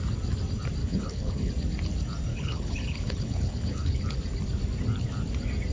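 Rural wet-ground ambience: a steady low rumble, with a frog croaking over and over at about two calls a second and insects buzzing faintly high above.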